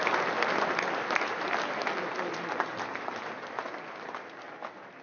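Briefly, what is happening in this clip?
Audience applauding.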